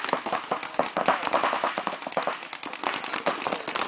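Paintball markers firing rapid, irregular strings of shots that crack and overlap.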